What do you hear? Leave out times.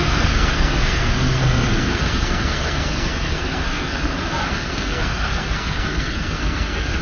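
Road traffic on a city street.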